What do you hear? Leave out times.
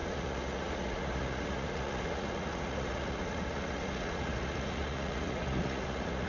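Diesel engine of the locomotive-styled trailer bus idling at a stop, a steady low hum.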